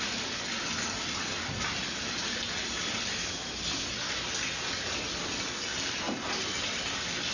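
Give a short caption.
A thin stream of water pouring steadily into a plastic stock tub full of water, with splashing from Asian small-clawed otters swimming and playing in it.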